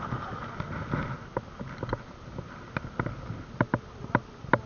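Plastic fish-gripping tongs clicking and clacking as they are worked and clamped onto a scorpionfish: a string of short, sharp plastic clicks, sparse at first and loudest in a quick cluster near the end.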